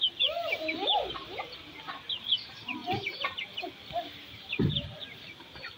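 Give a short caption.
Chickens clucking faintly, with many short high chirps scattered throughout and no clear crow.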